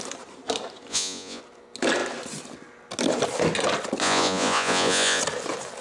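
A cardboard box being torn open by hand: the flaps crack and tear in scattered snaps, one sharp rip about one and a half seconds in. From about halfway on comes a denser run of crinkly rustling as the cardboard and plastic-bagged parts inside are handled.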